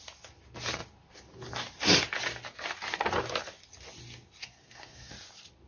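Paper rustling and crinkling in several short bursts as the pages of a handmade junk journal are handled and turned, the loudest about one and a half seconds in.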